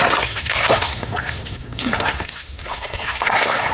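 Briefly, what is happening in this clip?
Shallow water splashing and sloshing in irregular strokes as feet wade through it over mud.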